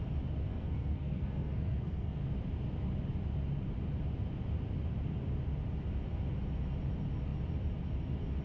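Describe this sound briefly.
Steady low rumble of airflow and engines in an Airbus A320 cockpit on short final approach, just before the flare.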